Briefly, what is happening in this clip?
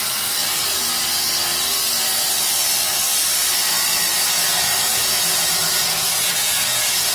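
Handheld electric power tool cutting through the metal body of a Land Rover Discovery as the roof is cut off: a loud, steady, high-pitched hiss that runs without a break.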